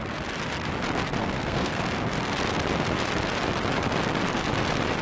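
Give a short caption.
Steady wind buffeting the microphone on the open deck of a sailing catamaran under way.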